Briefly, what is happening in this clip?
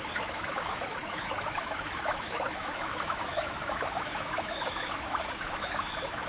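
Higurashi evening cicadas calling in a high, pulsing chorus that swells louder a few times, over a small forest stream trickling and babbling steadily.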